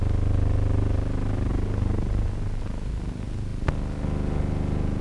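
A steady low hum with a single sharp click about four seconds in.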